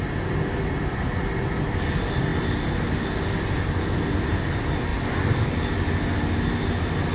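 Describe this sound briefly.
Cosmec Conquest 515 CNC router running.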